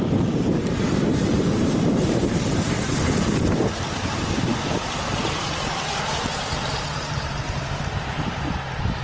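Piston engine and propeller of a Cessna 152-type single-engine trainer passing low overhead and flying away, a drone that bends in pitch and fades. Heavy wind rumble on the microphone covers the first half.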